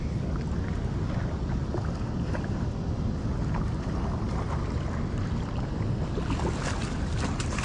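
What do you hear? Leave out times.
Steady wind buffeting the microphone over the constant rush of river water flowing below a dam.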